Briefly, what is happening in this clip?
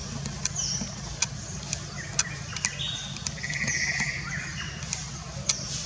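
Birds chirping.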